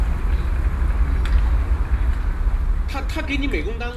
power station of art, Shanghai - Outside the museum
Outside the museum, Exhibition of the work of people talking on the phone sounds, Nearby boat traveling through the sound, Binaural recording, Zoom H6+ Soundman OKM II